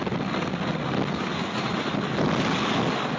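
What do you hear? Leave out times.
Wooden roller coaster train running fast over its wooden track, a loud steady rumble with some clatter, under heavy wind buffeting the phone's microphone.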